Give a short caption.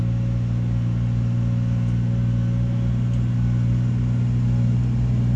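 Kubota BX23S compact tractor's three-cylinder diesel running steadily at working throttle while moving a hitched dump trailer.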